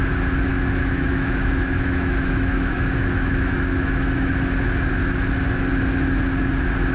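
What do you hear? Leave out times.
Propeller aircraft engine and propeller droning steadily in level cruise, with an unchanging low hum and a higher buzzing band.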